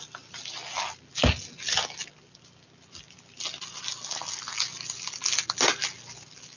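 Packaging of a blush palette being torn open and crinkled by hand: rustling and tearing with scattered clicks, a sharp knock about one and a half seconds in and another near the end.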